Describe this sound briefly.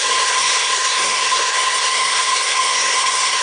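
Milling machine with a spiral end mill cutting into a small metal block held in a vise. A steady, even machining whine with a clear ringing tone over a high hiss.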